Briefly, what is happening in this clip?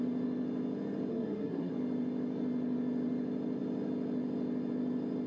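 A freshly rebuilt Subaru STI 2.5-litre turbocharged flat-four running loud at a cold fast idle on its first start, with the whine of a power steering pump that is low on fluid.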